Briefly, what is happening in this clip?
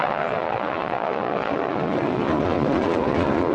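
Mitsubishi F-2 fighter jets flying over, their General Electric F110 turbofans making a loud, steady jet rush whose pitch slowly falls.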